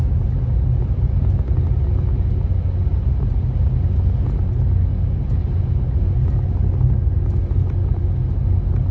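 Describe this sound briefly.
Steady low rumble of engine and road noise from a vehicle cruising on a highway.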